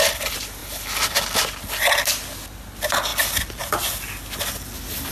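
Scratchy rustling and irregular clicks from cats shifting in a cardboard box, fur and paws brushing against the cardboard; the loudest is a sharp crackle a little over two seconds in.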